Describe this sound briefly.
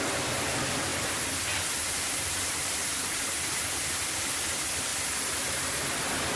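High-speed plastic mixer running.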